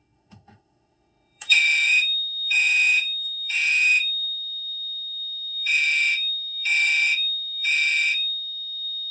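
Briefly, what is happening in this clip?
Gentex Commander 3 fire alarm horn sounding in code 3.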